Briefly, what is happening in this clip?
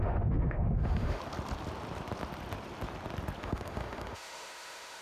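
Churning water and bubbles heard through a camera held underwater below a small waterfall: a loud low rumbling with gurgling.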